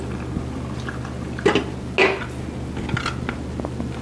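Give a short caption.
Drink poured over packed snow in a tall glass, orange soda from a can among it, with a handful of sharp clinks and knocks of glass and can on a stone countertop. A low steady hum runs underneath.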